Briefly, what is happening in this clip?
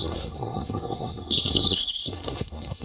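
Wood fire crackling under a cast iron pan.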